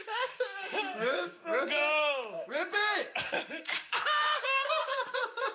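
Men laughing hard without words, with drawn-out strained cries from the man having his chest waxed. A brief sharp noise about three and a half seconds in.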